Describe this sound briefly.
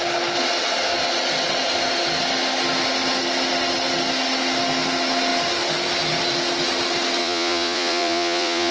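CNC router spindle running and its cutter milling wood: a steady whirring hiss with a low hum underneath.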